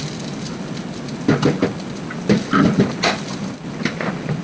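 Cooked rice being spooned into a pan as the base layer of a chicken biryani: scattered light knocks and scrapes of the utensil against the pan, in small clusters, loudest a little past the middle.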